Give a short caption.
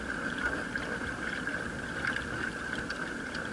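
Home-built pedal boat under way: its pedal-driven chain and sprocket drive running with a steady whir, over water moving along the hulls, with scattered small ticks.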